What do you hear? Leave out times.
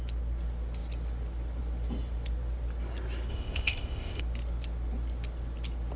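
Lock picks working a small challenge lock cylinder: scattered light metallic clicks and scratches.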